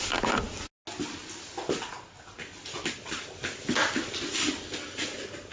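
A Schapendoes dog moving about and sniffing at scent tins on the floor while searching for the target odour: faint scattered soft taps and short sniffs.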